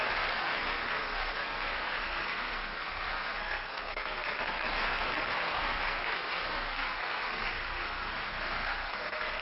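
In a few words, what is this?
applause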